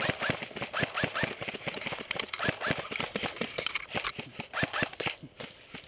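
Airsoft guns firing a rapid, uneven string of sharp snapping shots, several a second, with a brief pause near the end.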